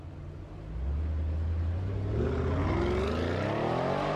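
Audi RS 6 Avant's twin-turbo V8 pulling away at low revs, growing louder about a second in. It then accelerates hard with a steadily rising engine note.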